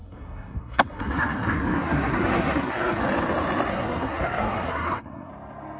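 Skateboard on an asphalt street: a sharp click about half a second in, then loud rough rolling wheel noise that cuts off suddenly near the end, leaving a quieter steady hum.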